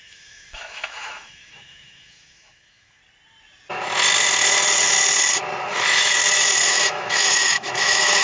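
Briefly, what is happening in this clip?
A gouge cutting into a wooden disc spinning on a wood lathe.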